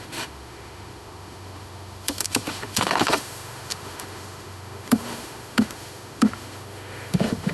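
Wooden beehive parts that are stuck down being knocked and pried loose. There are sharp wooden knocks, a brief crackling scrape, three evenly spaced knocks about two-thirds of a second apart, and a last flurry near the end, over the steady buzz of honeybees.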